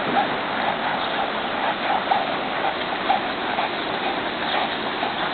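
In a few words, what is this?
horse hooves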